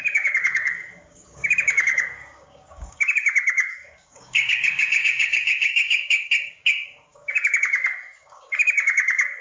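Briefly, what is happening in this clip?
Yellow-vented bulbul (trucukan) calling, as a lure recording that the uploader labels a female calling to a male.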